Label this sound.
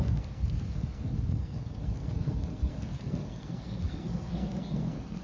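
thunder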